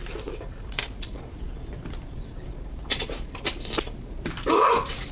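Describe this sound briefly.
Snail-eating sounds: short sucking noises and clicks of the shells as cooked snails are sucked out of their shells, several times.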